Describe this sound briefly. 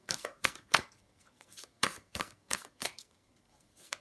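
A tarot deck shuffled by hand.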